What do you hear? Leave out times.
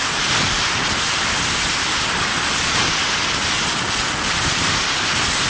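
Fiber laser tube cutting machine cutting a metal tube: a steady, loud hiss of assist gas jetting from the cutting head's nozzle through the cut.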